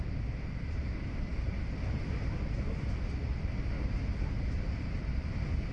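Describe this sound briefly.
Train's running noise heard from inside the car: a steady rumble with a thin high whine.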